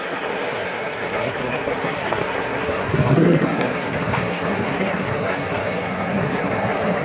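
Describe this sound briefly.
A 1949 GMC pickup's 228 cubic-inch inline-six idling steadily.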